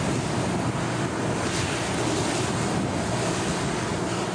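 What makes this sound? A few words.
fire engine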